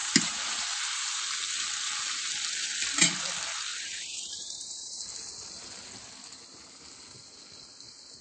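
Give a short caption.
Food frying in hot oil in a metal pan on a wood-fired mud stove, sizzling loudly while it is stirred, with a few sharp taps of a metal spoon on the pan.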